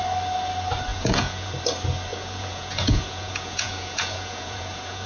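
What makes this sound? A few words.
clicks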